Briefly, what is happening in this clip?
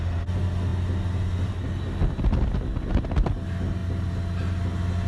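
A vehicle driving fast on a gravel road, heard from inside the cabin: a steady engine and road drone.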